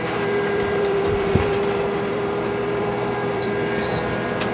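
Mini excavator's engine running steadily with a steady hum, a low thump about one and a half seconds in. A few short high squeaks come near the end.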